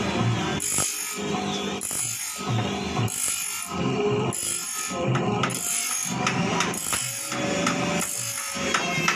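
Electric motor driving a small grinding disc that grinds the teeth of a band saw blade one after another, about one stroke a second over the motor's steady hum. The blade is being resharpened after hitting nails in reclaimed wood.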